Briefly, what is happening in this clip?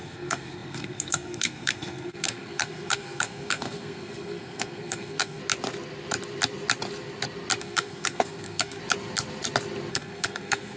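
Slime being pressed, poked and kneaded by fingers, giving many sharp clicks and pops.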